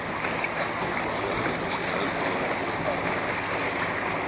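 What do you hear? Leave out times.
Motorboat under way at speed: water rushing and splashing along the hull over a steady engine drone.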